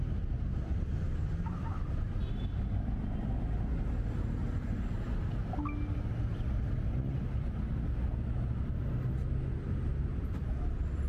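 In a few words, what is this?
vehicle engine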